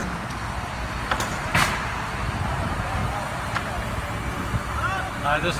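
Outdoor ambience at a house-framing construction site: a steady low rumble with a few sharp knocks scattered through it. A man's voice begins near the end.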